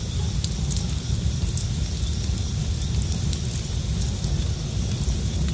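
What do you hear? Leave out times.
Wood campfire burning faintly, with light crackling and scattered small pops over a low steady rumble.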